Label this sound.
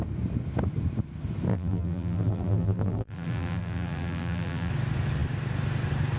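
motorcycle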